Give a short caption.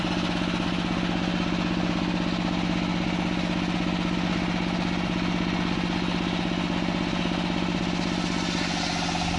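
Single-cylinder diesel engine running steadily, driving the large circular saw blade of a small sawmill.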